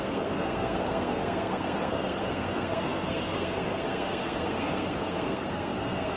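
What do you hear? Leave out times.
Bombardier CRJ200's twin rear-mounted GE CF34 turbofans on final approach to landing: a steady jet noise with a high whine held throughout.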